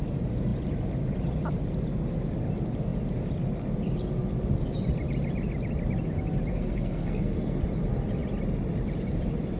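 Steady low outdoor rumble, with a faint rapid trill of chirps about halfway through.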